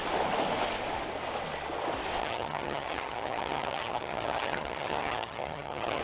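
Water sloshing and splashing around a person's legs as he wades through a creek.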